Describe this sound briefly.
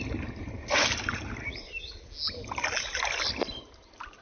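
Shallow flood water splashing and sloshing as people wade through it and plunge bamboo fish-trap baskets down into it, in irregular bursts.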